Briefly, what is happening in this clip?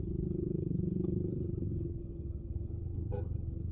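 Yamaha Aerox 155 scooter's single-cylinder, liquid-cooled 155 cc four-stroke engine running under way, heard raw without wind noise, together with road noise.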